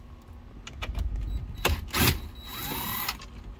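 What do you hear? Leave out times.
Cordless power driver spinning out the centre-console bolts in several short bursts, with small clicks of tools and trim in between.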